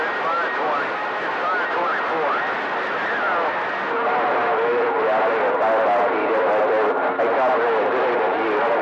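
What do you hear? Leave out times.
CB radio receiver on channel 28 full of skip: several distant stations talking over one another, garbled and unintelligible, under constant static with steady heterodyne whistles that come and go.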